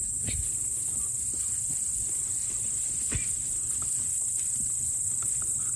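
Steady high-pitched drone of field insects such as crickets, with a few faint soft clicks and rustles.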